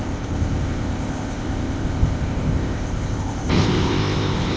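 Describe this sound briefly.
Motor vehicle engines running through flooded-road traffic, a steady low hum under a noisy wash.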